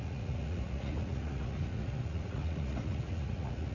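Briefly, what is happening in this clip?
Excavator's diesel engine running steadily, a continuous low drone.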